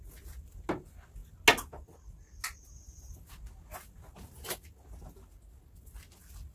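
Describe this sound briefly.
Wooden-handled floor brush being worked in a bathroom.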